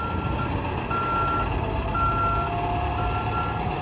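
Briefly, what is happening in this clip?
2009 Blue Bird school bus engine running.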